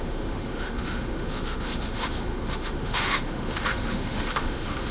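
Light rubbing and handling noises from a plastic 1/48 scale model jet held in the hands: a few short rubs against its surface, the clearest about three seconds in.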